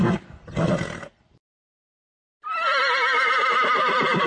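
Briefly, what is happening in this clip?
Horse whinnying.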